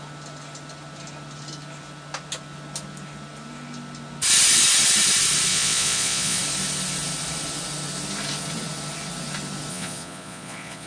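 Air hissing out of a bicycle tyre's valve as the tyre is let down: a few faint clicks at the valve, then a sudden loud hiss that fades slowly as the pressure drops and stops abruptly after about six seconds.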